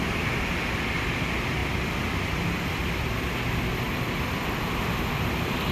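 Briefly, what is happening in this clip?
Yellow Line Innovia Monorail 300 train pulling into an elevated station with a faint falling whine.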